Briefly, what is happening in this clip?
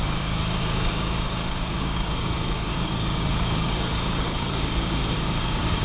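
Harley-Davidson Sportster 883's air-cooled V-twin engine running steadily while the motorcycle cruises at road speed.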